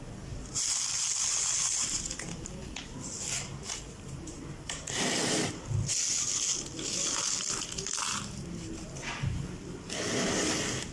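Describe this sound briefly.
Expanded clay pebbles poured from a small plastic pot onto the soil surface of a potted cactus, in about four short pours with pauses between.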